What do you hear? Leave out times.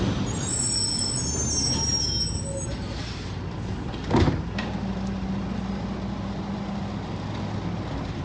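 Garbage truck at work: its engine hums and drops in pitch several times.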